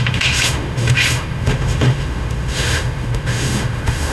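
A square of origami paper rustling and crinkling as hands fold it corner to corner and press the crease flat, heard as a scatter of faint crackles.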